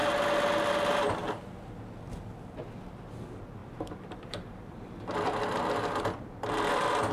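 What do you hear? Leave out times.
Reliable 2300SZ direct-drive zig-zag sewing machine sewing straight stitch through denim.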